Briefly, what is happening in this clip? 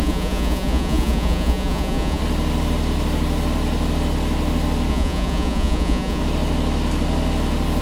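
A steady low mechanical hum, like machinery running without pause, made of several level tones.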